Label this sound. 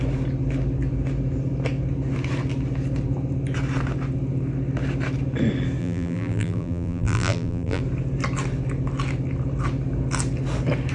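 chewing celery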